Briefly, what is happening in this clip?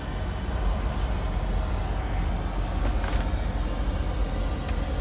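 Steady low rumble heard inside a car's cabin, with no sharp sounds.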